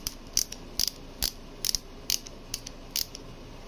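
Half-inch ratchet adapter on a breaker bar clicking as its head is turned by hand: sharp pawl clicks at an uneven two or three a second.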